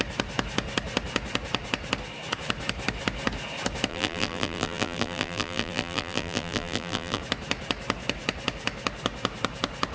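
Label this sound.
power hammer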